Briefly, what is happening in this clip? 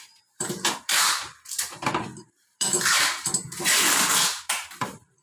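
Wrench on the top nut of a soda machine's 24 V DC solenoid valve, metal scraping and clattering against the valve and stainless-steel frame in a series of short, uneven bursts.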